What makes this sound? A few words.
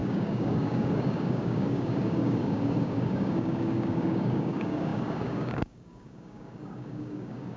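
telephone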